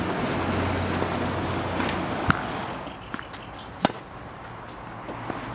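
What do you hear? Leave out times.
Tennis ball struck with a racket during a groundstroke rally.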